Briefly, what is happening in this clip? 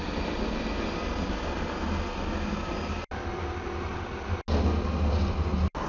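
Robot vacuum cleaner running on a hardwood floor: a steady whirring hum with brush and suction noise.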